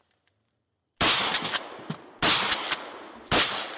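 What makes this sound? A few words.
shotgun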